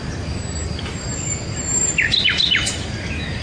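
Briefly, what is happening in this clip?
Songbirds singing.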